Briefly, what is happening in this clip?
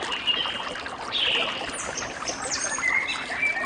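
A shallow stream running over rocks, a steady trickling rush, with birds singing repeated short chirping phrases over it.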